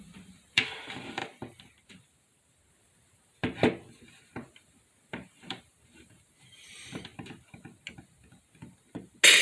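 Plastic toy walrus and polar bear figures knocking, tapping and scuffing against a wooden tabletop in a mock fight, as an irregular run of knocks. Near the end a loud rushing noise lasts about a second.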